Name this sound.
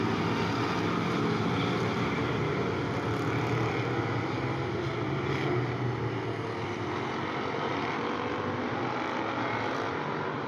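race car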